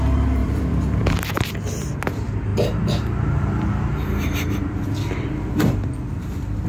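Folded sarees being handled on a shop counter: fabric rustling and several short, soft knocks as pieces are set down and picked up, the loudest near the start and about five and a half seconds in, over a steady low hum.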